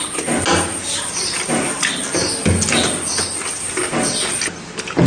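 Eating sounds: fingers mixing rice and curry on steel plates, with soft scattered clicks and chewing, and one sharp click about half a second in.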